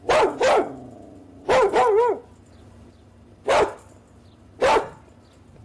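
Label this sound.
dog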